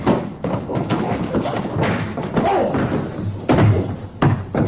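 Free sparring on a mat: an irregular string of sharp thuds and slaps from strikes, stamping footwork and a body going down to the floor, the loudest knock a little over halfway through.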